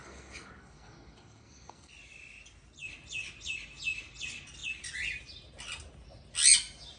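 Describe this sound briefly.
Caged parrots calling: a run of quick high chirps.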